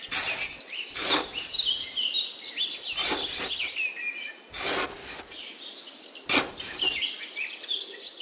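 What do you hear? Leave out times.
Small metal hand trowel scraping and cutting into damp sand in a series of short, sharp strokes at irregular intervals, with birds chirping throughout.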